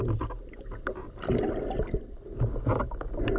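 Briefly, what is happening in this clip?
Water sloshing and gurgling, heard underwater as a spearfisher swims, with many scattered clicks and knocks over a low rumble.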